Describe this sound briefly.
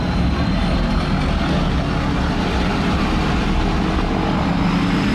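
Lifted diesel pickup trucks driving off slowly, heard from inside a following vehicle: a steady low engine rumble with a faint high whine over it.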